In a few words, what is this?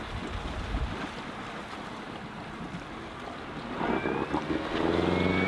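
boat engine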